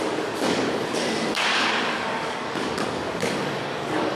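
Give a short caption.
Baseball bat hitting pitched balls.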